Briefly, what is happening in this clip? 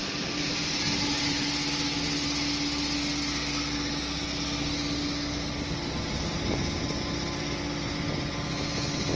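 Paris Métro MP89CC rubber-tyred train at the station, running with a steady hum.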